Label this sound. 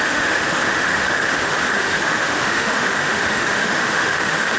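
rain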